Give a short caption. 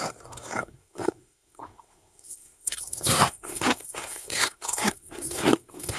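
Close-miked crunching and chewing of soft shaved ice in a person's mouth: a quick, irregular run of crisp crunches.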